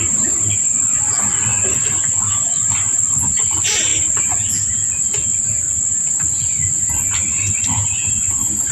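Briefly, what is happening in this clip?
Insects trilling in one steady, unbroken high-pitched drone, the loudest sound here.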